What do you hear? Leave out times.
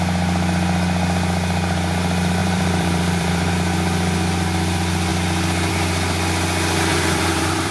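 Heavy diesel engine of road-construction machinery, a motor grader or road roller, running steadily at an even pitch.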